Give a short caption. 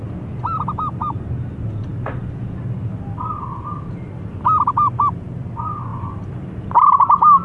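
Local zebra dove (perkutut) singing.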